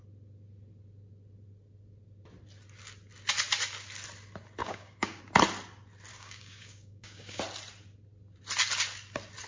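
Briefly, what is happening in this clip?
Small glass vials of sprinkles and glitter being shaken and tapped, their contents rattling and the glass clinking, in three bursts of quick clicks over a faint low hum.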